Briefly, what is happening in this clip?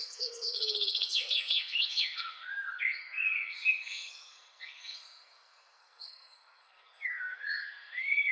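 Birds singing.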